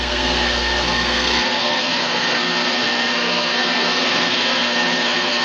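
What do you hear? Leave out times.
Circular knitting machines running: a steady mechanical whir with a constant hum in it, filling the mill.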